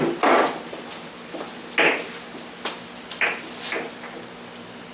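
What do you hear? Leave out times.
Pool balls on a Mizerak table.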